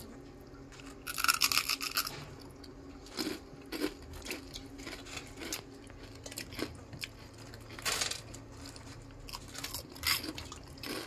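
Crisp fried urad dal fritters handled on a steel plate and dropped into a pot of buttermilk: short scattered scrapes and crunches, loudest about a second in.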